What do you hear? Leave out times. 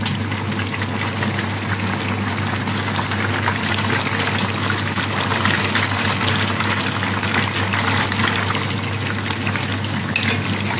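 Tofu blocks deep-frying in hot oil, sizzling and crackling steadily, with a low steady hum underneath.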